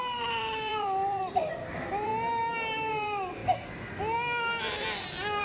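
Infant crying hard in three long wails, each about a second and a half and falling in pitch at its end, with quick breaths between, in distress as its head is shaved with a razor.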